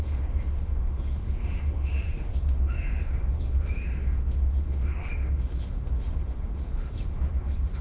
Weiwuying Metropolitan Park, Kaohsiung City - in the Park
Sparrows, Sitting in the Park, Birds singing, Traffic Sound